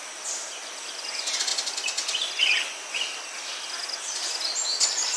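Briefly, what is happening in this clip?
Forest ambience: many birds chirping and calling in short overlapping bursts over a steady high hiss.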